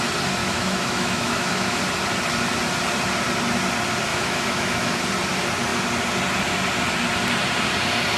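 Steady mechanical hum: a constant drone that does not change, with a few faint held tones in it.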